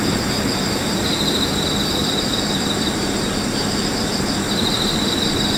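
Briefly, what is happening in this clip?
Steady low hum of electric trains standing at a platform.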